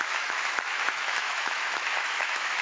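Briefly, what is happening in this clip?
Audience applauding: many hands clapping together at a steady level.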